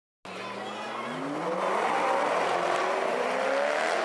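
McLaren 650S Spider and Koenigsegg Agera R supercars, both with twin-turbo V8s, accelerating hard side by side. The sound starts about half a second in and grows louder, the engine pitch rising and stepping back down at each upshift.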